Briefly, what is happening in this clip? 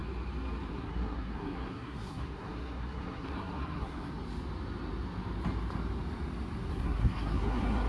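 Rusich metro train approaching along the platform: a steady rumble of wheels and traction motors that grows louder.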